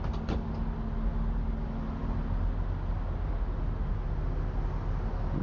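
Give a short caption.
A car running.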